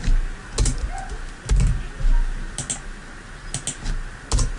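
Computer keyboard keys pressed in a handful of separate, irregularly spaced taps, some with a soft low thump under the click.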